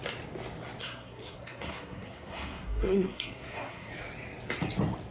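Close-up eating sounds: wet chewing and lip smacking with small clicks and squishes as fried chicken is eaten and pulled apart by hand, with a short hummed murmur about two and a half seconds in.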